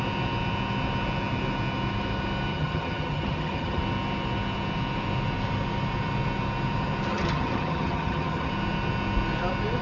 W Cache La Poudre St, Colorado Springs, CO, USA - El Pomar Drone
Mechanical/electrical drones from outside a facilities building, between El Pomar Gym and Honnen Ice Rink on Colorado College campus. An employee checks what I am doing at the end